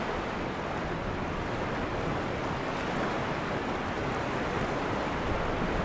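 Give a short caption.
Sea waves washing onto the shore: a steady rush of surf.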